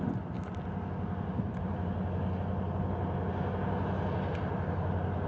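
Norfolk Southern diesel freight locomotives running with a steady low hum, with a few faint clicks over it.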